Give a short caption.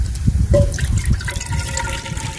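Wind rumbling on the microphone, with a few sharp knocks of smashed ginger pieces dropped into an empty metal cooking pot.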